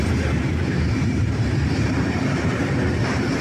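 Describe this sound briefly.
Intermodal container freight train hauled by an FS E652 electric locomotive passing at speed: a steady, loud rumble and clatter of wagon wheels on the rails, with a few brief sharp knocks along the way.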